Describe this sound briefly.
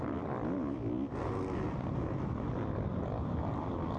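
Motocross bike engine running hard at racing speed, its pitch rising and falling steadily as the rider revs and shifts through the turns and jumps.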